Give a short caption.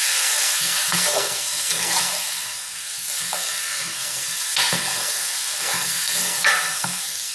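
Chicken pieces sizzling as they fry in lard and garlic in an aluminium pot, with a wooden spoon stirring and scraping through them. Short clicks of the spoon against the pot run throughout.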